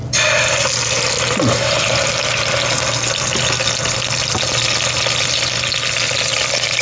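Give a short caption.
Raw rabbit pieces sizzling as they sear in a hot saucepan.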